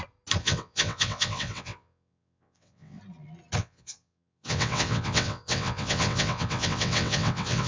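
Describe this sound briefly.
Brother Charger 11 manual portable typewriter being typed on: fast runs of key strikes clacking against the platen, broken by a few short pauses.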